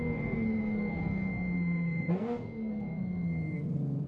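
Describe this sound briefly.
2009 Nissan 370Z's VQ37 V6 with a full aftermarket exhaust, heard from inside the cabin while driven hard: the engine note climbs and drops again and again through gear changes, with several quick sharp rev blips.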